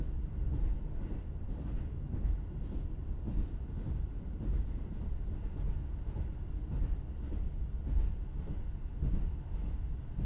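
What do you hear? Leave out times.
Inside the cabin of a JR Hokkaido KiHa 150 diesel railcar, powered by a Komatsu 450 PS turbo engine, running at about 80 km/h and slowing slightly. A steady low rumble of wheels on rail, with faint rail-joint clacks.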